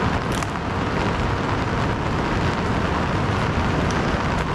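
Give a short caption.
A steady, loud rushing noise, with a few faint snaps and rustles of dry branches being broken and gathered.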